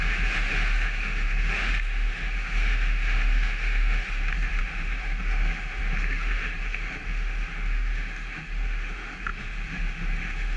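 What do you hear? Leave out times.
Water rushing and hissing along a Hobie 16 catamaran's hull as it sails fast, with spray peeling off the bow, over a heavy low rumble of wind buffeting the microphone.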